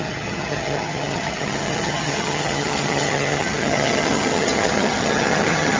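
Steady outdoor background rumble of distant road traffic, with no single nearby event standing out.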